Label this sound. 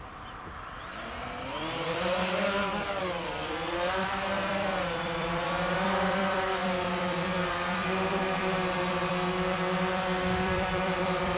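drone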